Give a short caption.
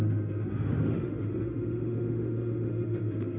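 A race car's engine running steadily at low speed, heard from inside the car.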